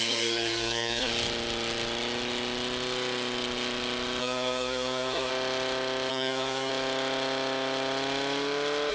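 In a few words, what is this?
fire pump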